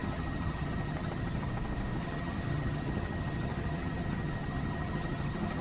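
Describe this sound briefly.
Helicopter in flight: a steady, loud, deep rumble of rotor and engine with several constant high-pitched whines over it, unchanging throughout.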